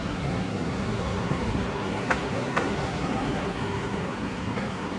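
Steady city street traffic, cars passing on the road below, heard through an open window, with two sharp clicks a little after halfway.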